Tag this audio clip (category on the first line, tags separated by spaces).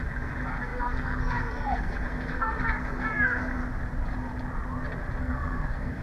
Soundscapes > Nature
natural-soundscape modified-soundscape nature field-recording sound-installation artistic-intervention